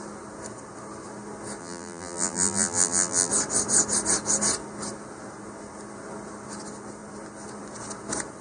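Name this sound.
emery board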